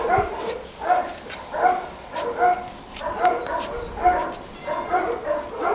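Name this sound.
dog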